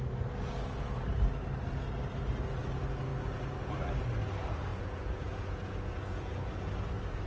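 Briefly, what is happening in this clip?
Steady engine and road noise from inside a moving car's cabin, a low hum that holds even throughout.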